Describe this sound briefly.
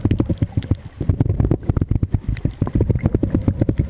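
Muffled underwater rumble with dense, irregular crackling, heard through a point-and-shoot camera sealed in a soft plastic underwater bag while snorkeling over a reef.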